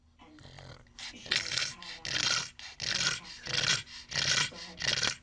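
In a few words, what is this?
dog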